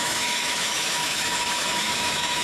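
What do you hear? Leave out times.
GZK4240 double-column automatic band saw cutting through a bundle of square metal bars: a steady, loud blade noise with a constant high whine running through it.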